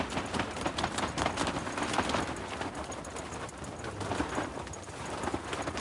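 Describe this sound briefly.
Canvas rooftop tent flapping and rattling in strong gusting wind, the fabric snapping in a rapid, irregular patter over a steady rush of wind.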